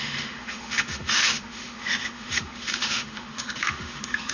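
Handling noise from a gaming mouse and its braided cable being lifted out of a foam box insert: irregular rustling, scraping and rubbing, over a steady low hum.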